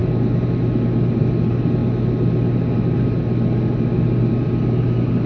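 Steady low mechanical hum with a constant wash of noise, from a running reef aquarium's pumps and water circulation.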